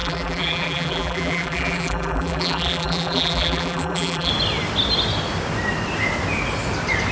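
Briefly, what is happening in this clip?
Mountain stream rushing steadily over rocks and small cascades, with small birds chirping and twittering throughout.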